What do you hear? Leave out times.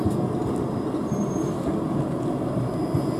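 Škoda 26T low-floor tram running on curved track and passing close by, its rolling and traction noise growing louder as it approaches.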